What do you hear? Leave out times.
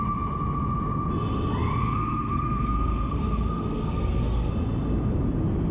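Loud, steady rushing road and traffic noise heard while riding through a road tunnel.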